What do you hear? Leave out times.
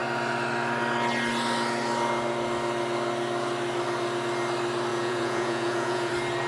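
Leaf blower running steadily.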